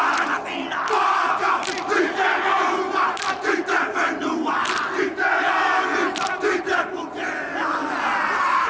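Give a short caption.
Māori haka performed by a rugby team: a line of men shouting the chant in unison, punctuated by many sharp slaps.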